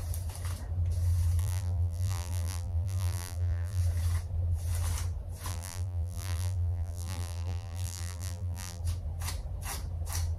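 Unbrush detangling brush stroking through long hair: a run of short bristle swishes, about one a second at first and quicker near the end. The brush goes through without catching. A low, steady hum lies underneath.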